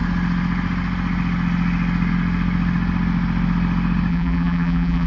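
Kubota L2501 tractor's three-cylinder diesel engine running steadily at an even pitch as it drags dirt along a gravel driveway.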